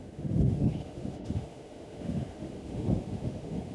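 Wind buffeting the microphone: low, irregular rumbling gusts that surge and fade several times.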